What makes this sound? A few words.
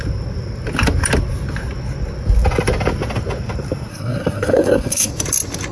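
hand tools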